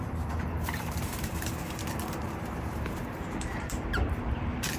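Australian king parrots at close range: scattered sharp clicks and taps, with a brief falling call about four seconds in, over a steady low hum.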